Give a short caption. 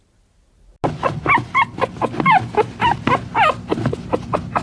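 A puppy yipping and whining in a long run of quick, high squeaks.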